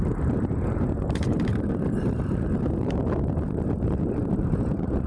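Wind rumbling steadily and loudly over the microphone of a camera on an e-bike riding along an asphalt road, mixed with the bike's running noise.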